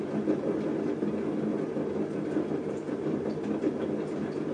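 Potter's wheel running at speed, a steady mechanical rumble and hum, as wet clay is pulled up between the fingertips into a mug wall.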